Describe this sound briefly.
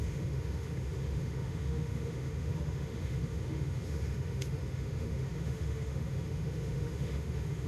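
Steady low rumble inside a vehicle's cabin, the vehicle's engine idling.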